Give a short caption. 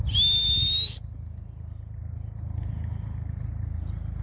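A person whistling loudly to call dogs back.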